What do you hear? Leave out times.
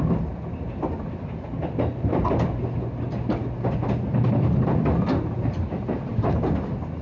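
Inside a JR Kyushu 783 series limited express car in motion: a steady rumble with the wheels clicking and clacking over rail joints, swelling louder a few times.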